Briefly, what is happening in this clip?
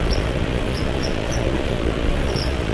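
Steady outdoor background of low rumble and hiss.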